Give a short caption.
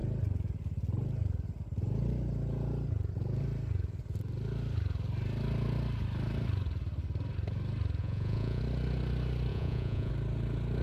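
Small motorcycle engine running while riding, its note rising and falling.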